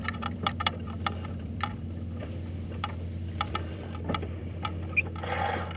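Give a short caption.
A racing sailboat underway: a steady low rumble of wind and water on the boat and camera, with indistinct crew voices.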